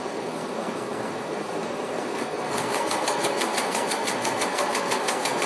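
Juki TL-98Q straight-stitch sewing machine sewing a quarter-inch seam through quilting cotton. About two and a half seconds in, a fast, even clatter of needle strokes starts and keeps going.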